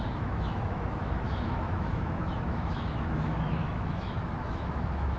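Outdoor background: a steady low rumble under repeated short, high chirps, about two a second, from a small bird or insect.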